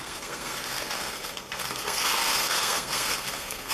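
Wig packaging crinkling and rustling as it is handled and pulled open, loudest about two seconds in.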